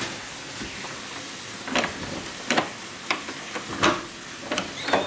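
Steady hiss of heavy monsoon rain, with a series of sharp knocks about every second from one and a half seconds in, footsteps on a hard floor.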